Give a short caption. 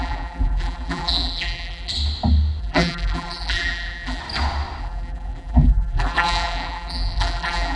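Squash rally.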